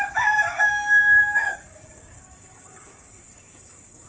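A rooster crowing once: a single held, steady-pitched call lasting a little under two seconds.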